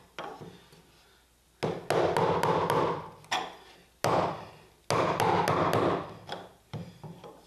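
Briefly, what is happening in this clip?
Mallet striking a chisel in groups of quick taps as the chisel chops the rounded corners of a routed mortise square, using the wall of a router jig as a guide.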